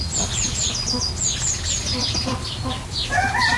farm rooster duck birds 210410 0063
recording at a farm with lots of animals